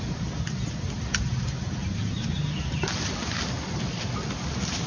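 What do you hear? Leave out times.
Outdoor ambience: a steady low rumble with a faint high hiss and a few sharp clicks.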